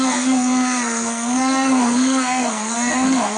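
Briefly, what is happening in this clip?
Electric stick blender whipping cream in a steel bowl, its motor running steadily with a slightly wavering pitch.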